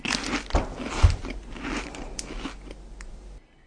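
Someone biting into and chewing a KitKat wafer bar: crisp, crackly crunching that thins out and stops about three and a half seconds in.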